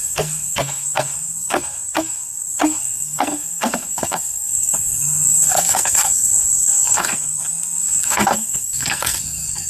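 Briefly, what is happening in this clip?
Chopping blows on wood, first a quick run of about a dozen strikes.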